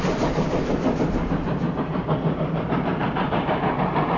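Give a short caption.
Reading & Northern 425 steam locomotive working its train: a fast, steady stream of exhaust chuffs that swells and eases at several points.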